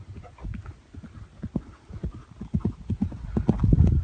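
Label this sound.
horse hooves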